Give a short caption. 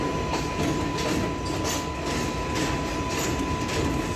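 Kawasaki R188 subway car running between stations, heard from inside the car: a steady rumble of wheels on track with clicks over rail joints.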